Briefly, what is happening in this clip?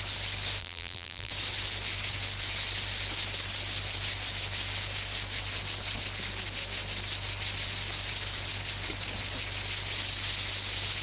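Cicadas singing: a steady, shrill, unbroken buzz.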